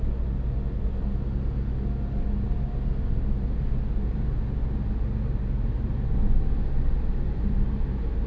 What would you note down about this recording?
In a railway carriage, from Linnei Station toShiliu Station